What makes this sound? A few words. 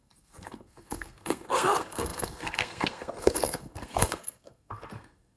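sequin pouch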